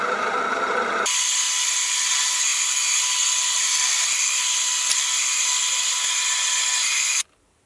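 Electric drill running as its twist bit bores through a thin metal disc clamped in a machine vise: a steady motor whine with the bit cutting. The sound changes abruptly about half a second in and cuts off suddenly near the end.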